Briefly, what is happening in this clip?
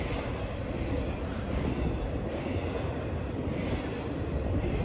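Norfolk Southern freight train rolling past on the near track, its cars' wheels clicking over the rail joints in a steady, loud rumble.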